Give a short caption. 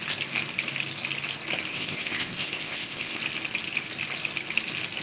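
Battered fish pieces deep-frying in hot oil in a karahi: a steady crackling sizzle of bubbling oil.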